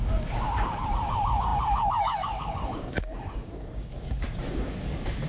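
Alpine coaster bobsled running fast on its tubular steel rails: a steady low rumble with wind on the microphone. For about two seconds near the start, a high wavering tone warbles about eight times a second, and a sharp click comes about halfway through.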